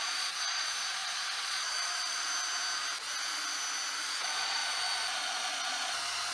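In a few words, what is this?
power tools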